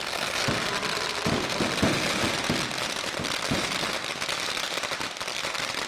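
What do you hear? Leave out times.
Fireworks going off in a dense barrage of firecracker crackle.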